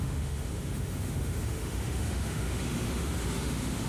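Passing motor scooters and motorcycles on the road close by, a loud, steady drone of small engines and tyres.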